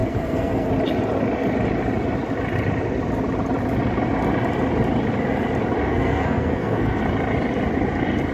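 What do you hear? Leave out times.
Steady engine drone: a constant low hum over rumble and hiss, with no breaks or sudden events.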